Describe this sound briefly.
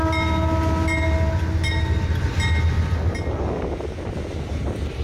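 Ferromex C30-Super 7 MP diesel locomotive passing with a low rumble and a regular clack of wheels over the rail joints.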